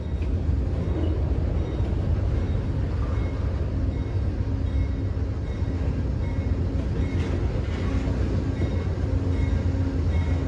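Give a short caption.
Freight cars rolling past with steady wheel and rail rumble, joined by an Amtrak GE P42DC diesel locomotive pulling in alongside.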